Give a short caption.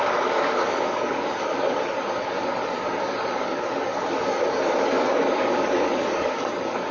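Sea waves surging and splashing against a rock wall.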